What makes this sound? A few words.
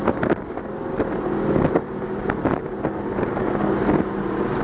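motorboat engine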